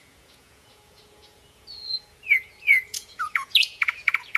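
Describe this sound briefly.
Birds chirping.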